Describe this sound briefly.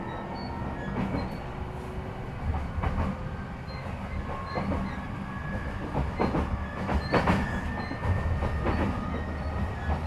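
Running sound of a JR East E233-5000 series electric train, heard from inside a motor car (MoHa E232). A steady rumble runs under a whine from the traction motors that rises slowly in pitch as the train gathers speed.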